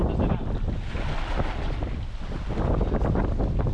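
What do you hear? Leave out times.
Strong wind buffeting the microphone over small surf washing up the sand and around the outrigger boat's hull, the wash swelling and easing as each wave comes in.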